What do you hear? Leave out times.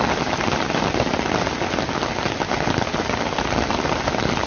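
Heavy rain falling steadily, a dense hiss of drops striking surfaces.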